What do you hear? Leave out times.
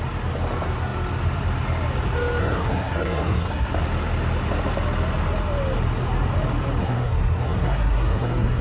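A heavy military cargo truck's diesel engine running low and steady as it rolls slowly past, with people talking in the background.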